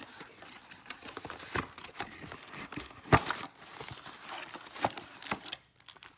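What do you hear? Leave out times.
Plastic wrap and cardboard of a trading-card mega box crinkling and tearing as it is opened.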